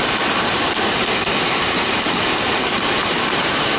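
A few short, faint clicks and taps as a plastic and die-cast action figure is handled and set in its pose, over a steady background hiss.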